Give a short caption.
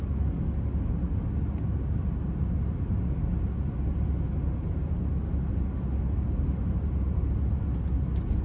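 Steady low rumble of road and engine noise heard inside a moving car's cabin on a snowy road.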